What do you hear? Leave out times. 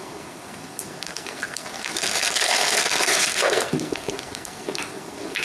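Close-up chewing and crunching of a kebab burger with lettuce in a sesame bun, many small wet clicks.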